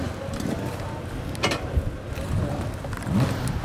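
A few sharp knocks and clicks, the loudest about one and a half seconds in, over faint voices.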